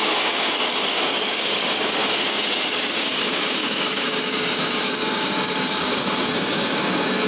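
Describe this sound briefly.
Airbus A350-900's Rolls-Royce Trent XWB turbofans at taxi thrust: a steady jet whine over a broad hiss as the airliner rolls past.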